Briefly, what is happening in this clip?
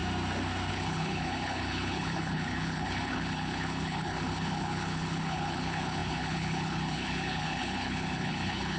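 Toro Dingo TX420 mini skid steer's 20 hp Kohler V-twin gasoline engine running steadily as the machine drives on its tracks and works its loader bucket in dirt.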